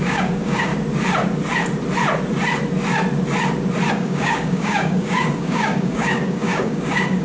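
Straight razor stropped on the linen side of a strop after a shave, a steady run of light swishing strokes at about two a second. This stropping cleans and dries the edge.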